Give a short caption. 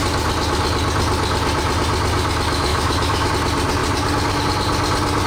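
GM Detroit Diesel 1-71 single-cylinder two-stroke diesel running steadily at idle with an even, rapid beat.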